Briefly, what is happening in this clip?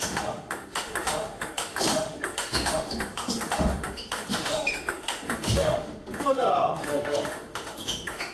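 Table tennis multiball drill: a rapid, continuous run of ball clicks off the paddles and the table as balls are fed one after another and driven back with forehand drives.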